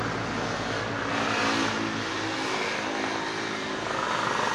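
A motor vehicle's engine running close by, loud and continuous, its pitch rising and falling.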